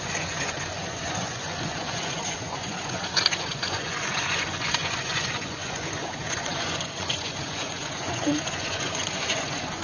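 Plastic wheels of a toy tractor and trailer rolling over rough concrete as it is pushed along by hand: a faint, steady gritty rolling noise with a few small clicks.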